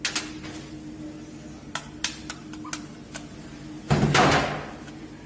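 Knuckles knocking on a thick ostrich eggshell, chipping the shell open during hatching: a scatter of sharp, separate knocks, with a longer, louder cracking crunch about four seconds in and one more knock near the end.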